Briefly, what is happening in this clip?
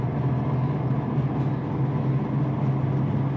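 Mercedes-Benz Citaro city bus's diesel engine running steadily under load, heard from inside the passenger cabin, as the automatic gearbox kicks down to a lower gear.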